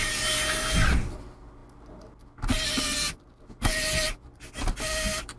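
Small electric precision screwdriver whirring in four bursts, a longer one at the start and three short ones later, as it runs laptop bottom-cover screws in loosely.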